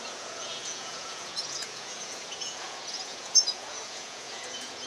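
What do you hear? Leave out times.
Red crossbill feeding at a cypress cone.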